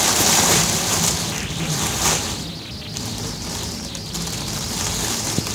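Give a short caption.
Thin plastic bag crinkling and rustling as a cat shifts about inside it, with a few sharper crackles.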